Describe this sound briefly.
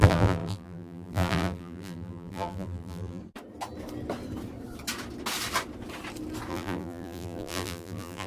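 Scattered light clicks and knocks of a metal knife and an aluminium baking tray being handled while a slab of baked macaroons is cut into pieces and lifted out.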